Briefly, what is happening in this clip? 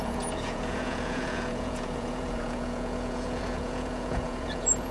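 John Deere 333G compact track loader running a Reist Rotorake power rake under load, the engine working hard as the spinning rake tears through sod and topsoil.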